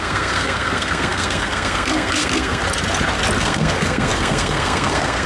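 Steady outdoor background hiss, with a quick run of sharp clicks about two seconds in and a single knock about three and a half seconds in.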